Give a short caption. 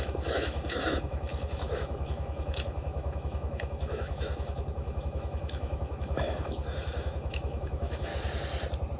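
A small engine drones steadily and low under eating noises. Noodles are slurped and chewed.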